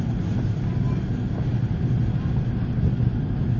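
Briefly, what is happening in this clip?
Steady low rumble of in-store background noise, with no distinct events.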